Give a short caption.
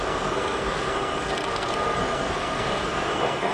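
Budd R32 subway car running through the tunnel, heard from the front of the train: steady clattering and rattling of the car and wheels on the track.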